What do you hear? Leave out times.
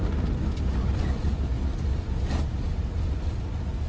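Passenger van driving slowly, heard inside the cabin: a steady low engine and road rumble, with a few sharp clicks or knocks.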